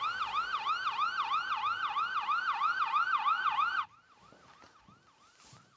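Emergency-vehicle siren on a fast yelp, its pitch sweeping up and down about four times a second. It cuts off abruptly about four seconds in, leaving only a faint trace of the siren and small rustling sounds.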